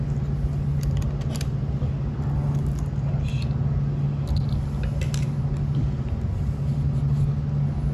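Scattered light clicks and scrapes of a screwdriver and small metal parts being worked on a Craftsman WS210 string trimmer's carburetor, over a steady low hum, with one sharper tap about four and a half seconds in.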